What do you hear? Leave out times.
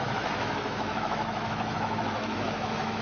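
Passenger ferry's engine running close by as the boat manoeuvres at a landing pier: a steady low drone with a constant hum.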